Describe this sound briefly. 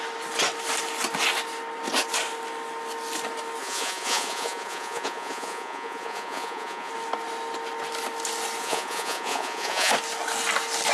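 A cardboard radio box is opened and its styrofoam packing is slid out and handled, giving rubbing, scraping and scattered knocks.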